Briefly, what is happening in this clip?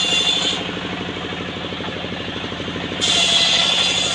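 Large vehicle-mounted circular saw ripping trembesi (rain tree) wood. The blade's high cutting whine comes in three bouts.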